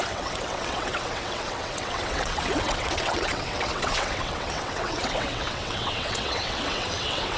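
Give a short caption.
River water lapping and splashing at the bank, with many irregular small splashes.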